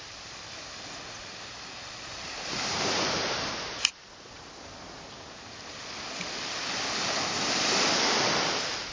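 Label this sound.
ocean waves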